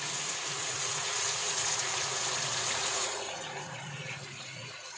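Sugar syrup poured in a stream into hot ghee in a wok, sizzling and bubbling hard as the syrup hits the fat; the sizzle eases off somewhat a little past halfway.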